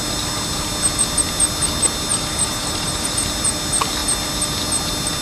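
A small bird calling: a run of about fifteen short, thin, high chirps at about four a second, starting about a second in and stopping shortly after five seconds.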